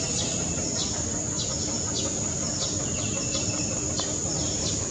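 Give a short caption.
Outdoor ambience.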